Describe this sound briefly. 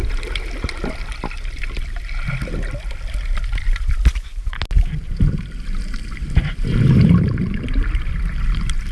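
Muffled underwater rumble and sloshing of sea water surging over a rocky reef, picked up by a camera held underwater.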